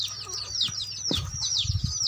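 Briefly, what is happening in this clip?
Many birds chirping in a dense, unbroken stream of quick, high, falling chirps, with occasional knocks and scrapes of a metal slotted ladle stirring flour in a steel plate.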